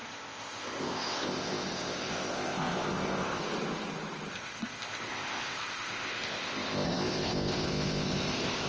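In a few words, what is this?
waves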